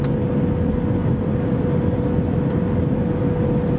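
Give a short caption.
Steady cabin noise inside an Airbus A319 in flight on approach: a constant roar of engines and airflow, with a steady mid-pitched whine running through it.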